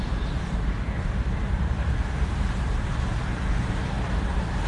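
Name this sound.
background rumble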